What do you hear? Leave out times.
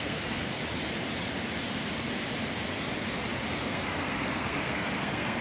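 Mountain waterfall rushing down a steep rock face.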